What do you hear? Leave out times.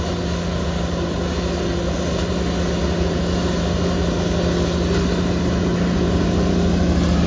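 Bulldozer's diesel engine running with a steady, constant drone.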